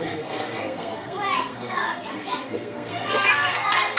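Children's voices and indistinct chatter in a large hall, with no clear words.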